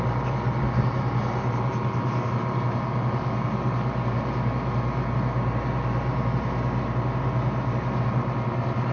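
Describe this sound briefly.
Steady hum of a running electric appliance motor: a low drone with fainter steady higher tones above it.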